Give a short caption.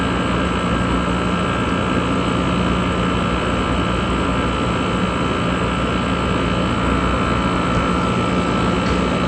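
A 1960s–70s GE Thinline air conditioner running steadily, heard at its outdoor grille. Its condenser fan blows air over a constant hum.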